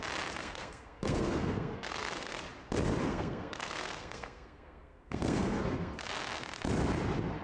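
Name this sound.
fireworks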